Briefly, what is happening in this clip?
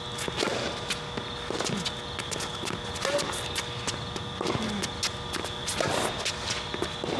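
Tennis rally on a hard court.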